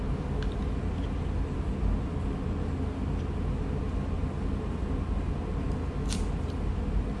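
Steady low background hum with a few light clicks of a chisel paring a notch in a thin wooden guitar brace; one sharper click comes about six seconds in.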